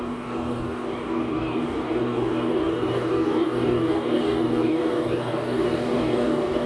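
FS E.652 'Tigre' electric locomotive moving off slowly past the platform, giving a steady electric hum made of several held tones, with a low pulsing beneath it. It grows louder as the locomotive draws alongside.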